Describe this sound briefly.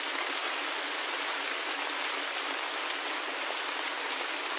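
Steady forest rain: an even hiss of falling rain with scattered louder drops, thin and without any low rumble.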